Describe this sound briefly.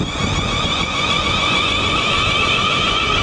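Class 450 Desiro electric multiple unit pulling out of a station, with a rumble of wheels on rail.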